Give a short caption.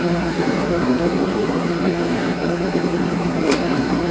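Steady low background hum with a few faint clicks and rustles from handling a vinyl doll head and cloth body.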